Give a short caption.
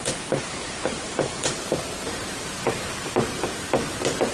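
Oil pastel stick dabbing and tapping on drawing paper: a string of short, sharp taps at an uneven pace over faint room tone.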